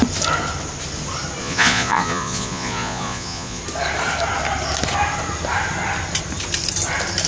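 Chickens clucking on and off, with two sharp knocks about a third of a second apart about two seconds in.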